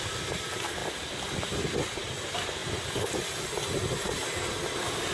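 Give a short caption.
Steady outdoor street noise: a constant hiss of distant road traffic, with a few faint scattered clicks.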